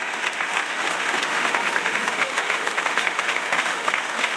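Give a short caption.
A large theatre audience applauding, dense and steady clapping throughout.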